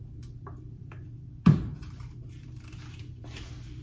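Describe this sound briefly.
A metal spoon clinks lightly against a metal pot a few times.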